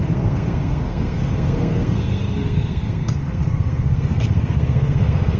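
Steady low rumble of road traffic passing the stall, with a few sharp clicks.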